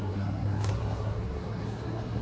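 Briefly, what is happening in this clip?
Hyundai Super Aero City city bus driving, heard from inside at the front of the cabin: a steady low engine drone under road noise.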